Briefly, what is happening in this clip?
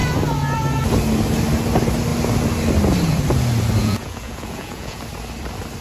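Boat engine running under rushing water and wind buffeting the microphone.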